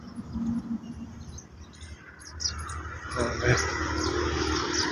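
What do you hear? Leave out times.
Small birds chirping in short high notes.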